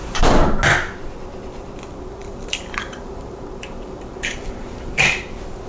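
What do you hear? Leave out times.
An egg being cracked over a stainless steel pan of burger mixture.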